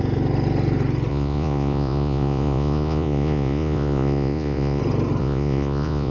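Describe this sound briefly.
Engine of a Grillo two-wheel walking tractor running steadily while its rotary tiller works garden soil.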